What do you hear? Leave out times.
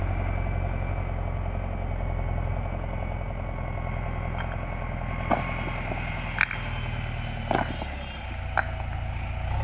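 JCB 3DX backhoe loader's diesel engine working the front loader bucket.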